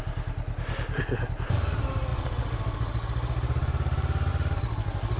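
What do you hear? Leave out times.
Honda CB500X's parallel-twin engine running at low speed with a steady, even pulsing.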